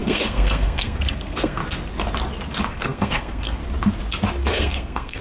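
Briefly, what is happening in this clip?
Close-miked eating sounds: chewing with many irregular small clicks and crunches, mixed with fingers working rice and curry together on a steel plate.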